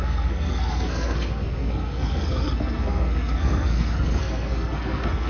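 Boat engine running with a steady low rumble, with wind buffeting the microphone.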